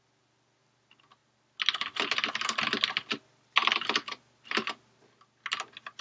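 Typing on a computer keyboard: rapid runs of keystrokes in several short bursts, starting about one and a half seconds in.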